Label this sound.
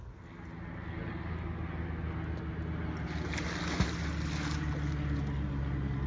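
engine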